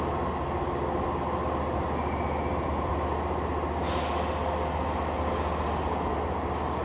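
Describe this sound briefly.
Nishitetsu 5000 series electric train standing at the platform with a steady low hum from its onboard equipment, broken by three short bursts of air hiss.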